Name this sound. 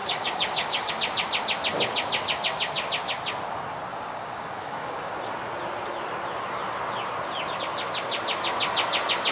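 bird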